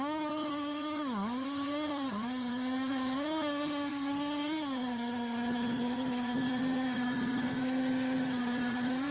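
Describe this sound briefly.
Large Stihl two-stroke chainsaw running near full throttle while cutting into a big tree trunk.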